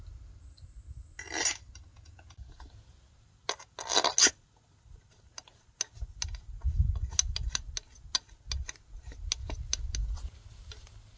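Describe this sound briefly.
Metal hand tools clinking and knocking against the parts of a walk-behind tractor's small diesel engine as it is worked on: scattered light clicks with a few louder knocks.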